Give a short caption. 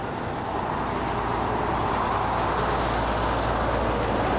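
Road traffic: a vehicle passing.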